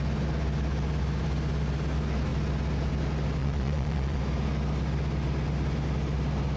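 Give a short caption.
A light aircraft's engine and propeller droning steadily, heard inside the cabin during the approach to land.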